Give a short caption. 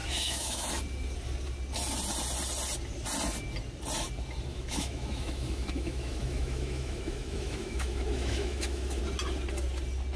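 Instant ramen noodles wrapped in kimchi being slurped and chewed.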